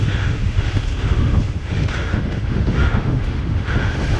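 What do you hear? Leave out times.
Wind buffeting the microphone of a body-mounted camera as a mountain bike rolls along a dirt trail.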